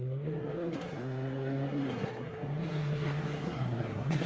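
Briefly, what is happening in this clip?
Rally cars driven hard one after another on a gravel stage, among them a Mitsubishi Lancer Evolution VI and a Datsun 1600. Engines rev up and fall back again and again through gear changes and lifts.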